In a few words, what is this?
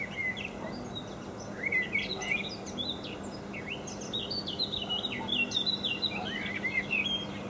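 songbird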